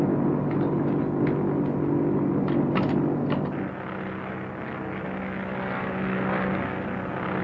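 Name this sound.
airplane engine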